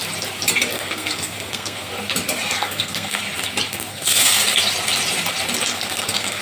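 Hot oil sizzling around spinach-and-mung-dal fritters deep-frying in a metal kadai, with a few light clicks of a metal spatula against the pan as the fritters are turned over. The sizzle grows louder about four seconds in.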